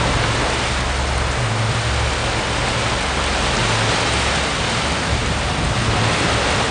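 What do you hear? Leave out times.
Heavy, steady rain falling on pavement, with a low, uneven rumble underneath.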